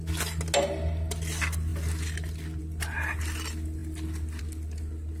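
Wood fire crackling in a stove's firebox, with scattered small pops and one sharp clink with a brief ring about three-quarters of a second in, over a low steady hum.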